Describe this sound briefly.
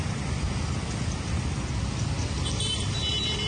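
Heavy rain with road traffic on a flooded street: a dense, steady hiss over a low engine rumble.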